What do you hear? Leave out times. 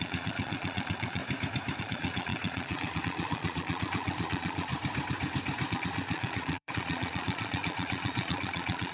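Single-cylinder diesel engine of a two-wheel power tiller running loud and steady, a fast even chugging of firing strokes.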